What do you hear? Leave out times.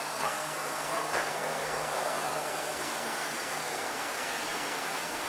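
Vacuum cleaner running steadily, its even rushing whoosh of motor and airflow used as white noise, with a faint steady hum underneath and a few small knocks.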